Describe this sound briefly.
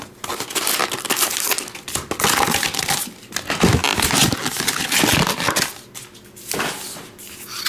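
Foil trading-card packs being torn open and crinkled by hand.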